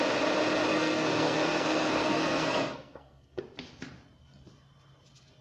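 Countertop blender running on pulse, mixing a thin pizza batter, then cutting off suddenly about two and a half seconds in. A few light knocks follow soon after.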